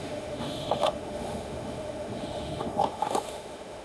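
A few faint, sharp clicks and taps of handling on a laptop's textured plastic underside over quiet room tone: two close together about a second in, and a small cluster around three seconds in.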